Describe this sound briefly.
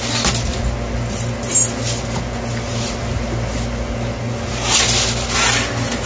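Cardboard packaging and bubble wrap being handled while a parcel is unpacked.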